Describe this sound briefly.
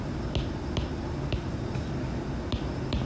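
Stylus tip tapping on an iPad's glass screen as handwritten strokes begin.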